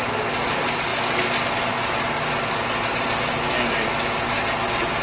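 Clausing Harrison 21x60-inch engine lathe running steadily at low spindle speed, its geared headstock and feed gearbox engaged, giving an even mechanical hum with no change in pitch.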